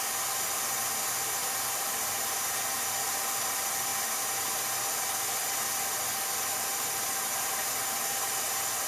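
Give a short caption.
Steady whirring hiss with a constant high hum, unchanging throughout. It is the background noise laid onto a silent 8mm home-movie transfer, not sound from the scene.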